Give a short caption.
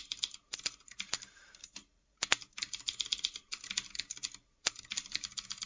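Computer keyboard typing: quick runs of key clicks with a few short pauses in between.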